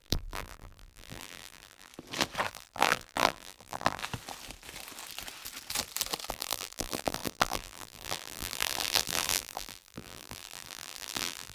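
Black plastic bag wrapping and packing tape on a parcel being torn and crumpled by hand, in a run of crackling rustles and rips. A heavy knock sounds about half a second in.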